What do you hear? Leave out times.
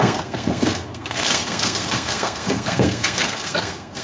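Scattered knocks and clatter of people moving about a small room, a few sharp clunks standing out.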